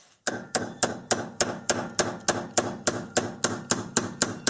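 Small hammer tapping a pin punch in quick, even metal-on-metal strikes, about three and a half a second, starting about half a second in, each with a slight ring: driving the forward assist roll pin into an AR-15 upper receiver.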